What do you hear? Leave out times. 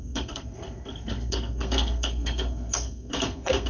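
Kitten chewing on the metal wire door of a plastic cat carrier: irregular clicks and rattles of teeth on the wire.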